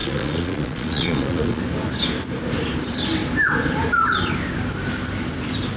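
Bird chirping: short, high, falling chirps about once a second, with a louder two-part call about three and a half seconds in, over a steady low background hum.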